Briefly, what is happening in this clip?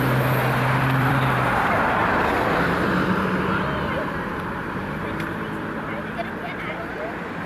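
Road traffic: cars passing along the road, their tyre noise swelling and fading.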